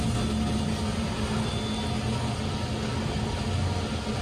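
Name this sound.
elevator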